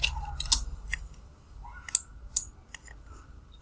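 Computer mouse buttons clicking several times, short sharp clicks spread unevenly, over a faint low hum.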